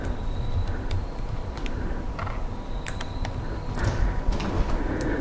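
A few sharp, light clicks at irregular spacing, over a faint steady high-pitched whine. Soft rustling movement joins them from about three and a half seconds in.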